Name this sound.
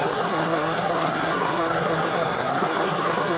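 milling machine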